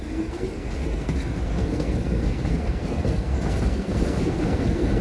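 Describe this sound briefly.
Staten Island Railway R44 subway train pulling out and gathering speed.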